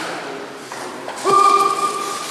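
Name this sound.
kiai shout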